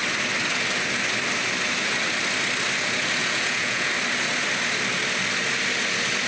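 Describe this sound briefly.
Dash 8 Q300 turboprop engines (Pratt & Whitney Canada PW123) running steadily.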